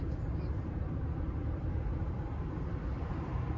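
Road and wind noise inside a moving car at highway speed: a loud, steady low rumble.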